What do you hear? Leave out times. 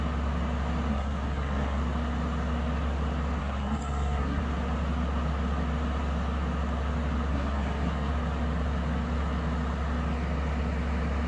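A vehicle engine running steadily.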